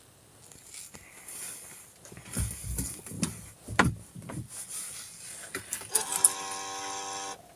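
Ignition of a Nissan Interstar 2.5 dCi diesel van being switched on before a cold start. After some rustling and knocks come a few sharp relay clicks and a buzzing tone about a second and a half long that cuts off abruptly, leaving a faint steady hum.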